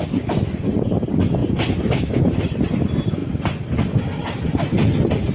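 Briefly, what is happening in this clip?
Passenger train coaches running over the track, heard from the open coach doorway: a steady low rumble with irregular sharp wheel clicks.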